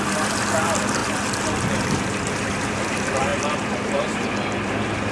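Boat engine running steadily, a low even hum over a wash of water and air noise.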